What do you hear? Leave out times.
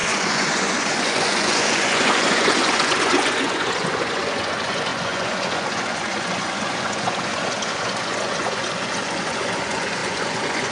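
Water running through an opening in a stone wall and spilling over wet rocks into a pond: a steady rushing splash.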